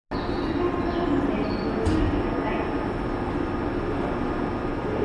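Steady hum and rumble of a Toei 10-000 series subway train standing at an underground platform before departure, with a short sharp click about one and a half seconds in.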